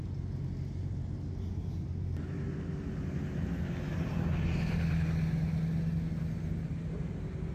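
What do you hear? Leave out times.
Motor vehicle engines running steadily.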